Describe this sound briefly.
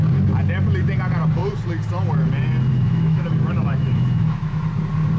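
Nissan 240SX's turbocharged KA24DE 2.4-litre four-cylinder engine idling, its idle stepping up and down in pitch. It runs a little rough while still warming up, which the owner puts down to a misfire and a suspected leak in the exhaust or the intake couplers.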